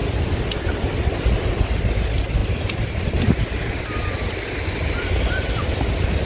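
Wind buffeting the microphone over a steady wash of ocean surf, with a few short faint chirps about two-thirds of the way through.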